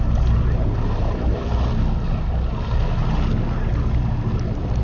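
Fishing boat's engine running steadily with a low hum, under wind on the microphone and the wash of the sea.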